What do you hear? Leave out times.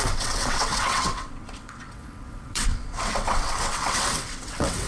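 A sealed hockey card box being unwrapped and opened by hand: irregular tearing, crinkling and scraping of packaging and cardboard, with a couple of short lulls.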